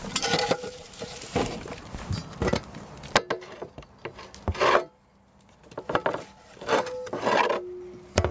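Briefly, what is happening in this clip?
A goat eating from a metal feed pan in an upturned plastic tub: irregular clanks, knocks and scrapes as its muzzle and horns hit the pan, some clanks briefly ringing.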